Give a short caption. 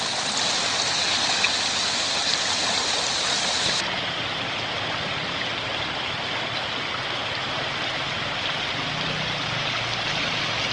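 Swollen brown floodwater rushing and churning along a riverbank, a steady noisy rush.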